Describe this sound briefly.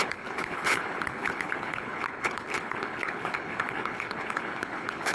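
Audience applauding, with a few close, sharp claps standing out over the general clapping.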